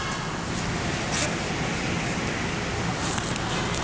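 Steady noise inside an MRT train car at a station platform, with a couple of faint clicks.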